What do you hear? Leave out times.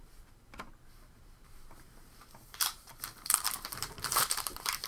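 A trading card pack wrapper being torn open and crinkled.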